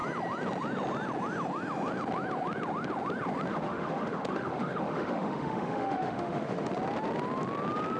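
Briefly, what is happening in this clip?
Fire truck siren heard from inside the cab over engine and road noise. A long wail falls slowly in pitch, rises and falls again.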